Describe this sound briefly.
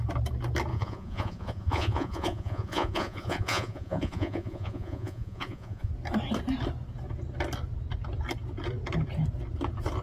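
Irregular small clicks, taps and rubbing as hands pull electrical wires out of the plastic wiring compartment of a Magnum inverter.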